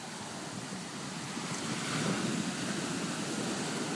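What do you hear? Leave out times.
Ocean surf breaking over rocks and washing up a sandy beach, a steady wash that swells louder as each wave comes in and eases off in between, with two quieter lulls.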